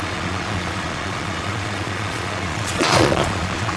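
A rubber-soled sneaker set down onto a hard tiled floor, making one sharp slap about three seconds in that dies away within half a second, over a steady low room hum.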